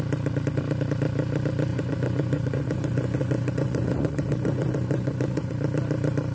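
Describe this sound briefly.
A modified underbone (bebek) motorcycle engine with a Gordon's racing exhaust idles steadily and loudly, with a quick, even exhaust beat and no revving.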